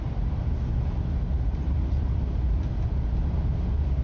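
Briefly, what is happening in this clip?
Tokaido Shinkansen train at speed heard from inside the car: a loud, steady low rumble of the running train.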